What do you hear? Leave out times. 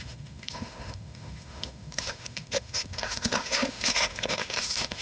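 Handling noise on a phone camera being adjusted.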